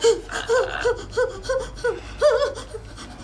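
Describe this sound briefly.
A woman panting and gasping in pain.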